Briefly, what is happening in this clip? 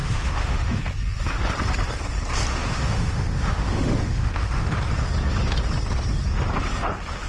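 Heavy wind noise on the microphone as a downhill mountain bike runs fast down a loose dirt trail, with the tyres crunching over dirt and the bike rattling over bumps in short bursts.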